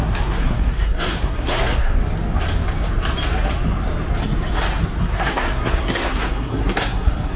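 Irregular metallic clicks and knocks of body-repair tools being handled, about a handful over several seconds, over a steady low rumble of workshop machinery.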